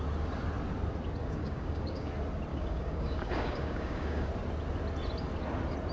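Class 465 Networker electric train approaching at low speed, a steady distant running noise with a constant low hum, and one sharp click about three and a half seconds in. Small birds chirp faintly throughout.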